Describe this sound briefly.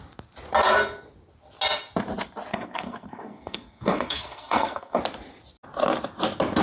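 Hand work on a DeWalt DW735 thickness planer that is not running: irregular knocks, clunks, clicks and rattles of its plastic and metal parts as the top is opened and parts are handled.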